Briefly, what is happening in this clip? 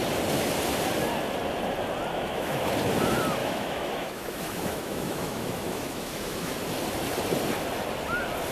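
Ocean surf breaking and washing through the shallows, with wind rumbling on the microphone.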